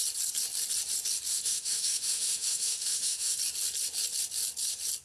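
Steel wire brush scrubbed rapidly back and forth over the metal hub plate of an on-car brake lathe, about six scraping strokes a second, cleaning off built-up dirt. The scrubbing stops a little after four and a half seconds in, with two short last strokes near the end.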